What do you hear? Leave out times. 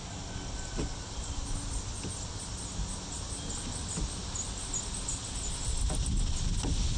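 A few light, sharp clicks and handling noise from a plastic wiper blade and its arm adapter being worked by hand.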